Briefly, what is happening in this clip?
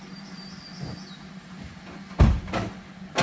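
A few sharp knocks.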